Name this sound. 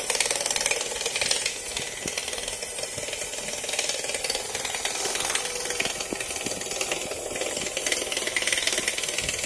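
model monorail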